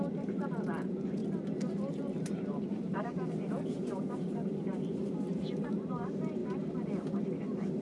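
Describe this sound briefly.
Airliner cabin noise while taxiing after landing: a steady low drone from the jet engines and cabin air system, with a constant hum in it. Faint voices are heard over it.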